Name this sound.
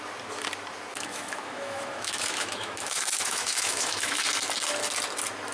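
plastic packet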